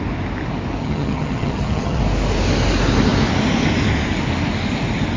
Sound effects > Vehicles
Car driving 14
Car sound recorded outdoors in Hervanta, Tampere using an iPhone 14 Pro. Recorded near a city street on a wet surface for a university vehicle sound classification project.
car, drive, engine, hervanta, outdoor, road, tampere